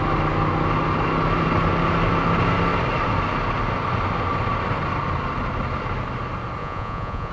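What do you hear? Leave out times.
Moto Guzzi V35's small air-cooled V-twin running on the move, pulling through the gears.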